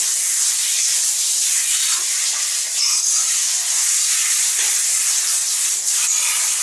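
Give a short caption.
Handheld shower head spraying water over a dog in a shower stall: a steady hiss, with a few brief knocks.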